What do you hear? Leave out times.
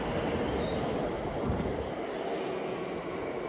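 Bombardier R179 subway train pulling into an underground station.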